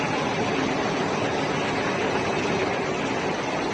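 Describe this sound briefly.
Ship's engine room machinery running: a loud, steady, even noise with a faint hum held under it.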